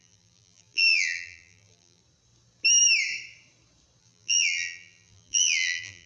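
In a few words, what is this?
game call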